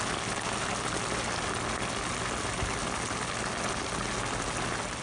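A pot of mung bean stew bubbling at a simmer: a steady, even hiss of bursting bubbles that fades out near the end.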